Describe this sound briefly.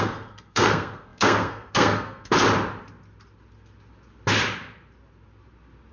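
Taurus G3 Tactical 9mm pistol being fired at an indoor range.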